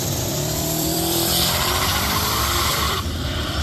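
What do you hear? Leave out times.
Drag-race cars' engines revving hard and running at full throttle, with tire squeal from burnouts.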